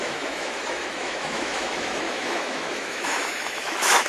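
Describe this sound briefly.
Calm sea washing gently over a flat rocky shore, a soft steady wash.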